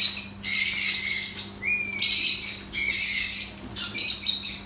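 A pet parrot screeching harshly in alarm while being handled, about five loud squawks, one roughly every second.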